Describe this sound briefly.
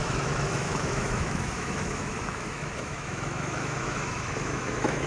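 Motorbike engine running steadily as the bike rides along, with wind rumbling on the microphone.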